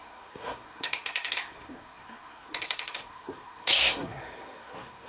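PEX clamp tool ratcheting as it crimps a clamp onto PEX tubing: a quick run of rapid clicks, a second shorter run, then a louder short snap about three and a half seconds in.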